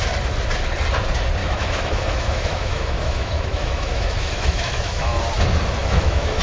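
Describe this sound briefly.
Loaded covered hopper cars of a grain train rolling past: the steady low rumble of steel wheels on the rails, with a few sharp clicks along the way.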